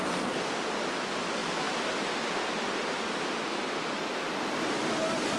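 Steady, even rush of a large waterfall, a little louder near the end.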